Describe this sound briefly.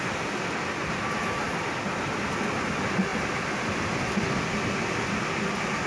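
Steady running noise of a moving passenger train, with occasional wheel clicks over the rail joints.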